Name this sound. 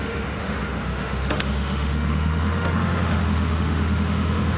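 truck engine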